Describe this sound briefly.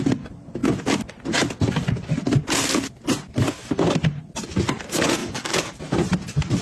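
Plastic freezer drawers being slid and frozen-food packets, ice-cream bars among them, being handled and dropped into them. The result is a rapid, uneven run of clicks, knocks and crinkling wrapper rustles with short pauses.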